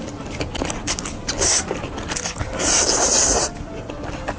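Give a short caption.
Spicy instant fire noodles being slurped up in several hissing pulls.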